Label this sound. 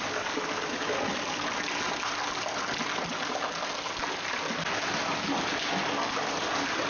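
pouring water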